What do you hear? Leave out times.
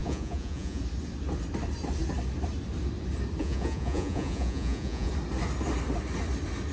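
Open-top hopper cars of a freight train rolling past: a steady rumble of steel wheels on rail with a continuous clickety-clack over the rail joints. There are a couple of faint, brief wheel squeals.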